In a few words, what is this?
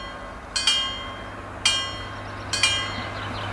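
level crossing bell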